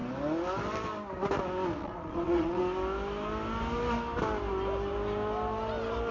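A car engine revving up over about two seconds, then held at high revs with its pitch creeping slowly higher, as a burnout gets under way.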